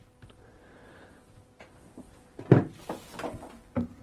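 Handling noises as fabric is smoothed at the corner of a chair seat and a pneumatic stapler is brought up against the wooden seat rail: quiet at first, then one sharp knock a little over halfway in and a few lighter knocks near the end.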